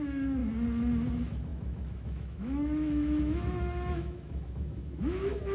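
Live jazz quintet of alto sax, tuba, guitar, cello and drums: a lead instrument plays three long held phrases, each sliding up into pitch and then stepping between held notes, over a low steady bass.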